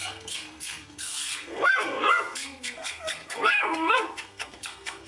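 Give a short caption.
Three-week-old beagle puppies whining and yelping: short high cries that rise and fall in pitch, coming in clusters of two or three at a time.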